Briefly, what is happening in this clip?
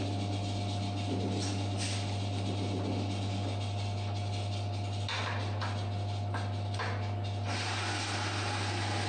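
Girbau MS-623 23 kg commercial washer-extractor running: a steady low motor hum with a fainter steady whine above it and soft, uneven movement from the drum.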